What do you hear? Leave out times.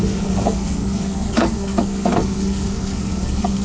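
Egg scrambling in hot oil with chopped vegetables in a pan, sizzling as it is stirred continuously, with scrapes and taps on the pan now and then over a steady low hum.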